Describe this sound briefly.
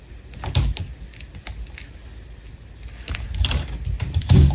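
Smith Corona Silent manual typewriter being worked by hand.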